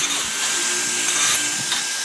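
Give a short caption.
Corded angle grinder with a thin abrasive cutting disc cutting through thin-walled galvanized square steel tube.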